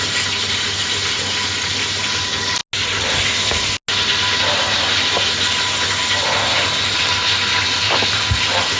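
A steady hiss with a few faint small clicks and mouth sounds as a child eats ice cream from a small cup with a plastic spoon. The sound cuts out completely twice, about two and a half and four seconds in.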